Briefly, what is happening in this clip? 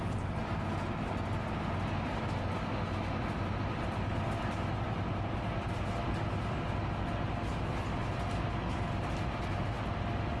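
Scania K310UB city bus under way, heard from inside the cabin: the rear-mounted diesel engine and driveline hum steadily over road noise.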